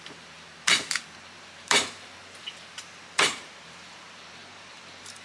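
A knife chopping chicken on a chopping board: four sharp single chops, irregularly spaced a second or two apart, and a fifth right at the end.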